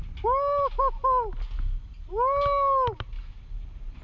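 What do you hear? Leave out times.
Mountain bike crossing a perforated steel-deck suspension footbridge: a rattle of short knocks over a low rumble as the tyres roll across the deck.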